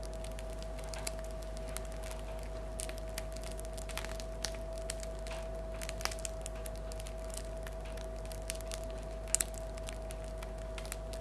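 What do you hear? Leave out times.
Crust of a loaf of bread crackling with sharp, irregular little clicks, a few at a time, as the bread 'sings' while it cools after baking. A steady low hum runs underneath.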